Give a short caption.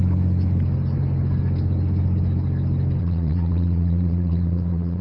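Steady low drone of a squid-jigging vessel's engines and machinery, with scattered faint ticks above it.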